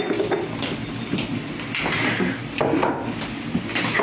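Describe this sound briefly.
Kitchen knife chopping and scraping onions on a wooden cutting board, with irregular sharp knocks of the blade on the board and the rustle of onion pieces and skins being handled.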